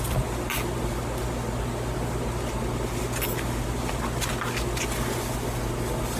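Tarot cards being handled as the deck is cut: a few light sharp clicks, about half a second in and twice more near the end, over a steady low room hum.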